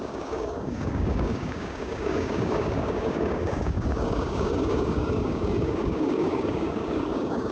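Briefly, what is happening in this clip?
Wind buffeting the microphone at speed, mixed with the hiss and scrape of snowboard edges carving over groomed packed snow, swelling and fading with each turn.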